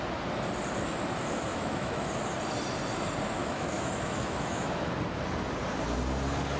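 Steady city street traffic noise, with a faint high-pitched squeal for several seconds in the middle and a low engine hum coming in near the end.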